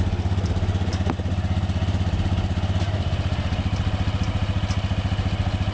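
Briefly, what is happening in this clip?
Honda Beat FI scooter's single-cylinder engine idling steadily, its drive belt and pulleys running exposed with the CVT cover off.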